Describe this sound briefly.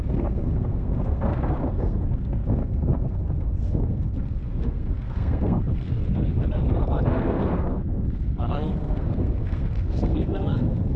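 Wind buffeting the camera microphone as a steady low noise, over water sloshing and splashing around legs wading through shallow sea water.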